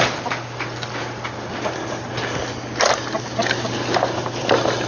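A few sharp knocks with small clicks between, from a plastic poultry waterer being handled and set down on the ground.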